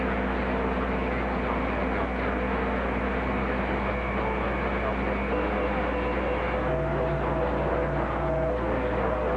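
Received signal from a Yaesu FT-2000D HF transceiver's speaker: steady static hiss with several whistling heterodyne tones, the tones shifting about six and a half seconds in. It is the sound of many stations transmitting over one another on a crowded channel, with a strong signal holding the S-meter near S9.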